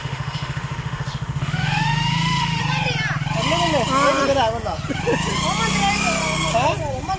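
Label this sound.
motorcycle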